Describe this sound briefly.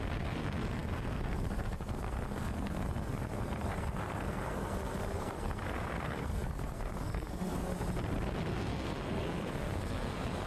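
DJI Phantom quadcopter's motors and propellers running in flight, heard from its own onboard camera: a steady hum with rushing air noise that swells and eases as the drone manoeuvres.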